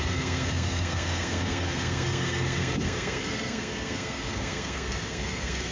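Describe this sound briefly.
Roomba robot vacuum running: a steady motor hum and whir.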